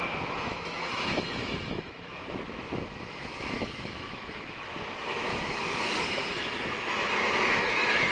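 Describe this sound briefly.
TGV Duplex double-deck high-speed trainset rolling past along the station platform.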